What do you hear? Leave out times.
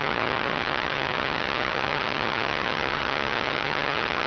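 Steady, loud rush of wind and propeller noise on the microphone of a camera riding on an electric RC warbird in flight, an E-flite F4U Corsair 1.2 with a brushless motor, with a faint steady tone underneath.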